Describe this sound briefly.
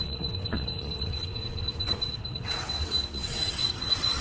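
Handheld EMF meter beeping faintly in a rapid, even train of high-pitched pips, its alarm for a high reading. Clothing rustles and a few soft knocks come as a person settles into the car seat.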